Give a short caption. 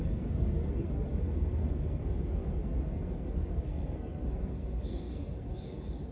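Electric train running with a low, steady rumble.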